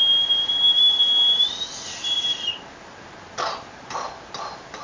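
A person whistling one high, steady note for about two seconds, rising slightly at the end, then a shorter second note after a brief break. A few short, soft noises follow near the end.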